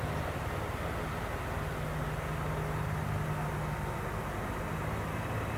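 Boeing 767's jet engines running, a steady low rumble with a hum underneath.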